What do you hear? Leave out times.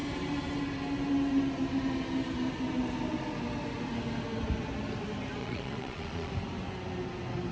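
Sydney Trains Waratah (A set) electric train arriving at the platform. Its traction motors whine in several tones that slowly fall in pitch as it brakes, over a low rumble from the wheels on the rails.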